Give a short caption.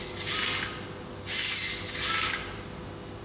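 Small servo motors in a robotic bionic hand whirring in three pairs of short bursts as the fingers close and open.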